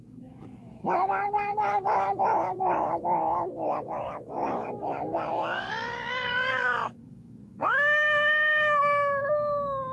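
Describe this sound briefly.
Domestic cat yowling in distress after defecating while grooming its genital area: about four long, drawn-out, wavering yowls, one breaking into a rapid stuttering cry. The cat's discomfort was worrying enough that it was taken to the vet.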